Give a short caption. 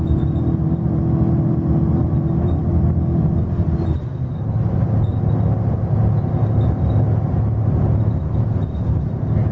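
Nova LFS city bus's Cummins ISL9 inline-six diesel and Allison B400R automatic transmission, heard from inside the cabin. The bus idles.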